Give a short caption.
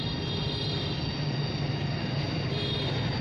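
Motorcycles riding past on a road with their engines running, and several short horn beeps sounding over the traffic.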